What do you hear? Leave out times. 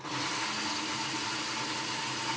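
Black & Decker food processor's chopper attachment chopping almonds.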